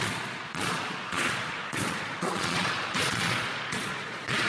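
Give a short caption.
Basketballs bouncing on a hardwood gym floor.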